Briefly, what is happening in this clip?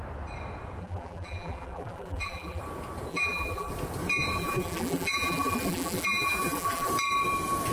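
Diesel push-pull commuter train pulling into a station: a bell rings at an even beat over a high, steady wheel or brake squeal.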